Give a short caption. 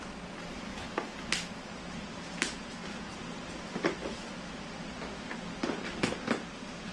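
Clear plastic tackle boxes clicking and knocking as they are handled and pulled out of a soft tackle bag: several sharp clicks scattered through, over a steady background hum.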